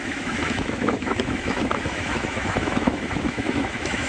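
Wind buffeting the microphone over the steady road and engine rumble of a moving car.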